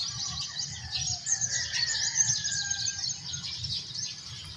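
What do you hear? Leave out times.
Many small birds chirping and twittering together in a dense chorus of quick high calls.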